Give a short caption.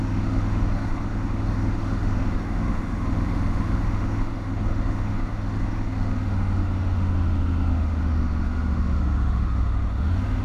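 Triumph Tiger 900 GT Pro's three-cylinder engine running at low road speed, heard from the rider's seat.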